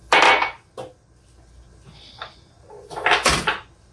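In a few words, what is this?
kitchen utensils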